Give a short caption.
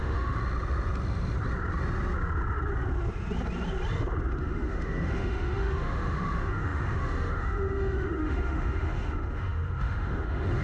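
Brushless electric motor and drivetrain of a Vaterra Twin Hammers RC buggy whining as the throttle is worked, the pitch repeatedly rising and falling, over a heavy rumble as its paddle tyres churn through sand. It is heard up close from a camera mounted on the buggy itself.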